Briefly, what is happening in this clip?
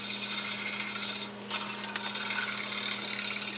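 A stiff scrub brush scrubbing a cast iron bandsaw table wet with Boeshield T-9, in rapid back-and-forth strokes, lifting rust.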